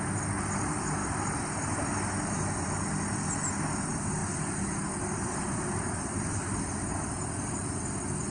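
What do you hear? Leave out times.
Outdoor evening ambience of insects trilling steadily over a steady low hum.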